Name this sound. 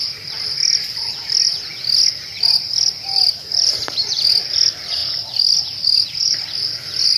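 insects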